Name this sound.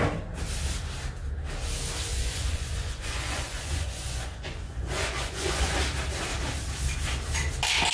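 cloth rubbing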